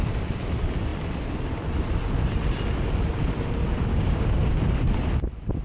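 Wind buffeting the microphone while riding an e-bike along a trail: a steady low rumble that drops away near the end, where a few sharp knocks follow.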